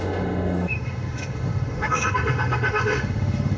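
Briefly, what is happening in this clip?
Street traffic.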